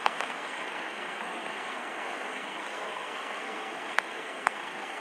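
Compact tractor engine running steadily at low speed as it pulls a small trailer, heard as an even engine noise across a large indoor arena. A few sharp clicks come through, one just after the start and two about four seconds in.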